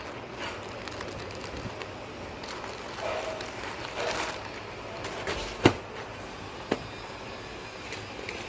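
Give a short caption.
Thin plastic packaging being cut with scissors and pulled open around toilet paper rolls: bouts of plastic rustling and crinkling, with a few sharp clicks.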